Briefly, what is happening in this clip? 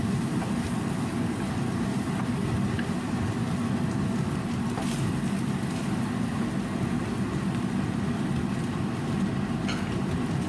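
Stir-fry sizzling in a nonstick frying pan over a gas flame, over a steady low rumble, with a few short taps and scrapes of the spatula.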